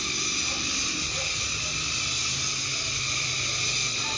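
Steady hissing outdoor ambience with a faint low hum underneath that shifts slightly in pitch about one and a half seconds in.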